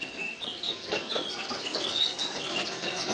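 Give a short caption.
Electric street tram running on rails.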